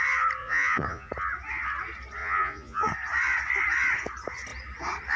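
Crows cawing over and over, a run of short harsh calls about two a second. A few sharp knocks fall among them, the loudest about a second in.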